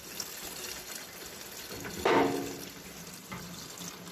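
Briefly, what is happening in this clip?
Clunks and knocks of a plastic container and metal parts being handled under a tractor's fuel tank.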